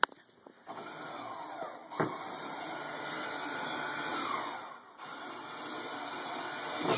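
Small electric motor whirring for about six seconds, dropping out briefly near the middle and cutting off sharply near the end, with a click about two seconds in.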